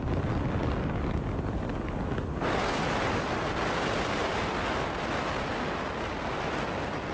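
Wind rushing and buffeting over the microphone at the open window of a moving car, with a low rumble of air and road underneath; it grows louder and brighter about two and a half seconds in.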